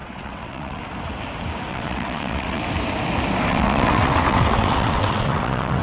Soundscapes > Urban
Car driving by recorded in an urban area.